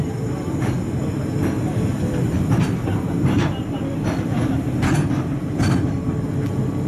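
Series E6 Shinkansen cars rolling past on rails: a steady low rumble from the wheels, with irregular sharp clacks over the rail joints and a brief, faint wheel squeal.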